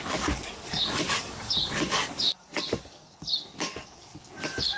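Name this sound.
knife chopping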